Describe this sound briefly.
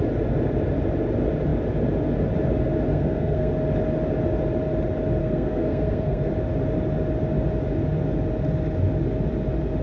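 Cabin noise of an Airbus A220-100 climbing after takeoff: the steady rumble of its Pratt & Whitney PW1500G geared turbofan engines and rushing air, with a steady high tone above it.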